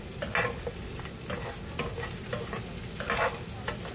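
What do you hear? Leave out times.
Chicken wings sizzling softly as they dry-fry in butter and grated ginger in a nonstick frying pan.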